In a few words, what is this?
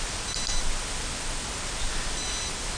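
computer mouse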